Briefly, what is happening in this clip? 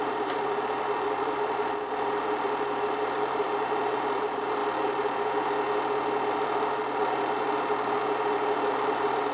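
8mm film projector running, a steady mechanical whir and clatter with a constant hum.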